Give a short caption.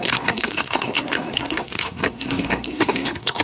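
Close-miked chewing of spicy Chinese bibimbap, a saucy fried rice with squid, webfoot octopus, mushroom and onion, eaten by the spoonful.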